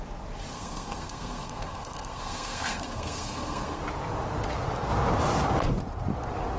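Renault Master van door being shut: one sharp slam about five and a half seconds in, followed by a smaller knock, over a low background and some handling rustle.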